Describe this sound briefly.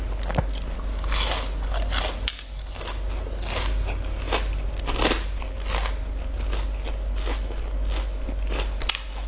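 Close-miked chewing and crunching of bánh cam, Vietnamese deep-fried glutinous rice balls with a sesame and sugar crust: a continuous, irregular run of crisp crunches with chewing in between, over a steady low hum.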